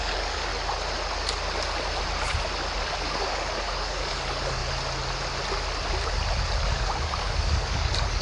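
Shallow creek riffle running over rocks: a steady rush of water, with a low rumble growing louder about two-thirds of the way in.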